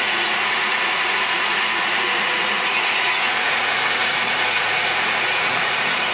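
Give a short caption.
High-speed rotary tool running steadily with a small brass wire wheel brush, scrubbing rust and grime off a cast-iron sad iron: a constant motor whine over the hiss of wire bristles on the metal.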